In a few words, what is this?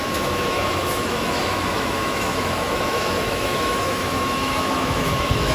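ambient noise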